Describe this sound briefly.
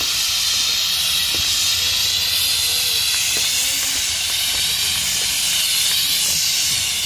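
Small saddle-tank steam locomotive, Caledonia Works No. 1219, standing and blowing off steam, a steady unbroken hiss with a faint low rumble underneath.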